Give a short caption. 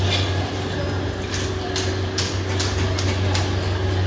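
A steel wire spider strainer scraping and clicking lightly against an iron kadai as the last tapioca chips are scooped from the hot oil.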